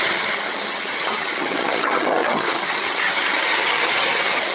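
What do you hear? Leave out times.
Rain hitting a moving vehicle's windshield and body, with wet-road tyre noise, heard from inside the cabin.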